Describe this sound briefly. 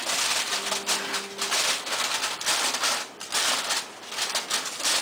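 Aluminium foil crinkling and crackling as it is pressed and crimped tight around the rim of a baking dish to seal it, in an irregular run of small crackles.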